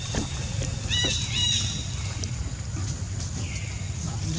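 Two short, high-pitched chirping animal calls about half a second apart, a little under one and a half seconds in, preceded by a single sharp click, over faint outdoor background.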